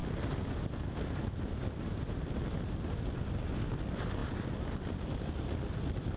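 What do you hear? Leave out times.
Heavy wind rush on the microphone of a Yamaha FJR1300AE sport-touring motorcycle ridden at speed, with road and engine noise beneath.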